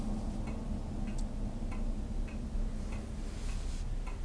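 Clock ticking steadily, about three ticks every two seconds, over a low steady hum.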